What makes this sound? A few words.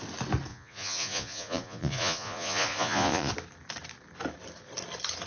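card packs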